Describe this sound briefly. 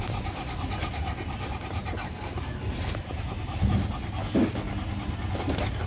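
A puppy panting.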